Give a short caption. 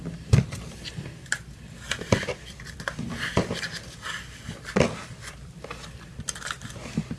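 Hands kneading and pressing kinetic sand on a tabletop: soft crumbly scraping and squishing, with a few irregular knocks.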